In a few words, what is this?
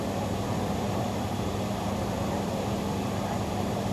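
background noise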